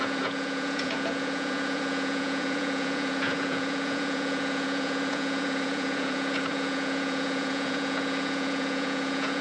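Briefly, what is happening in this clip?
A motor-driven machine runs at one steady pitch.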